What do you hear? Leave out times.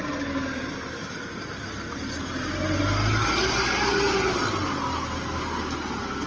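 Engine of a small rice-hauling carrier loaded with sacks of paddy, working under load through deep mud.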